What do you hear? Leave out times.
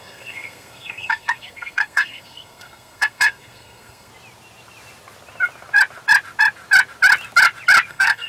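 Wild turkey gobbler gobbling, a loud fast rattling call.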